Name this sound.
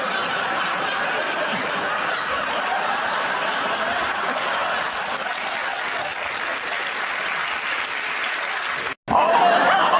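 audience laughter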